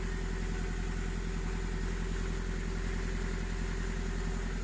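Nanni marine diesel engine idling steadily, heard up close through its open engine compartment, running evenly as it should.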